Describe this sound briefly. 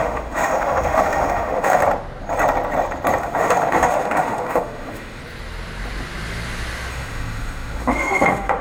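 A clear glass lamp globe being twisted onto a lamp's bulb socket.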